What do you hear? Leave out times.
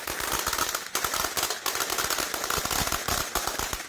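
A long string of firecrackers going off in rapid, continuous pops.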